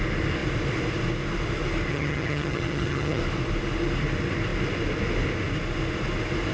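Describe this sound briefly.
Stroked two-stroke outboard motor on a boat, running steadily at speed.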